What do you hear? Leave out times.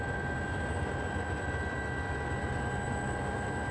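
Cabin noise of an Aerospatiale SE 313B Alouette II helicopter in flight: its Turbomeca Artouste turboshaft gives a steady high whine of several fixed tones over a dense low rumble, unchanging as the helicopter banks.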